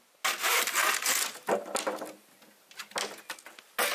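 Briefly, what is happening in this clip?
Handsaw cutting a thin wooden batten in several short spells of strokes.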